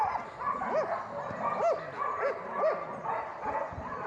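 Belgian Malinois barking at a decoy in protection training: a fast run of short, sharp barks, roughly two a second, easing off near the end.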